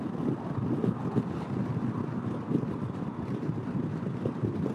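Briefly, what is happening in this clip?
Steady low rumble of wind buffeting the microphone on a scooter riding at highway speed, mixed with road and traffic noise.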